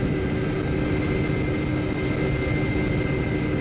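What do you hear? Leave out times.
Helicopter engine and rotor running steadily in flight, heard from inside the cabin, with a constant whine over a low drone.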